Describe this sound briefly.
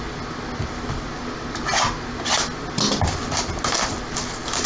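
Small cardboard box being handled and opened.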